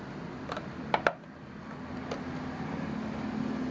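A dog biting and chewing an empty plastic mineral-water bottle: a few sharp plastic cracks, the loudest a close pair about a second in, over a steady low hum.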